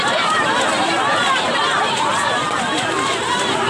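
A large crowd of protesters shouting over one another, a dense, continuous din of many voices.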